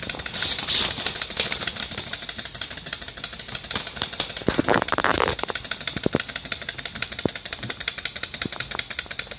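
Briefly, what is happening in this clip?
Small Stirling (hot-air) engine on an acrylic tank model running and driving the model along: a rapid, even mechanical ticking from its moving parts and tracks.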